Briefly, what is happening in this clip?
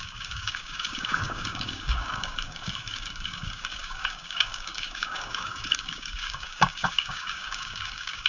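Muffled underwater ambience picked up by a diving camera.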